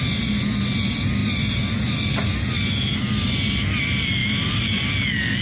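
Small battery-powered K'NEX motor driving the walker's crank-and-leg mechanism: a steady whir with a thin whine that wavers up and down, running fast and high-pitched on fresh batteries.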